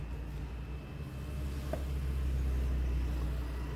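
Low rumble of a motor vehicle engine running close by on the road. It swells about one and a half seconds in and eases near the end, with a single sharp click about two seconds in.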